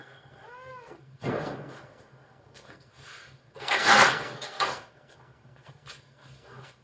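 Domestic cat giving one short meow about half a second in, rising then falling in pitch. Around three and a half seconds in comes a louder noisy sound about a second long, over a steady low hum.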